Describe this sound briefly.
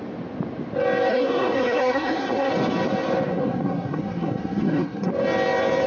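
Norfolk Southern diesel freight locomotive's air horn blowing for a grade crossing.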